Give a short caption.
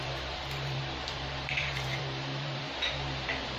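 A fork clinking sharply against a ceramic bowl a handful of times as an egg is cracked in and stirred into a mashed tuna mixture, over a steady low hum.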